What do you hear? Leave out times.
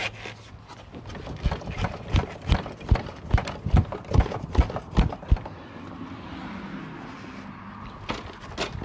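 Two e-bikes rattling and clunking on a hitch-mounted bike rack as they are shaken by hand to mimic road bumps.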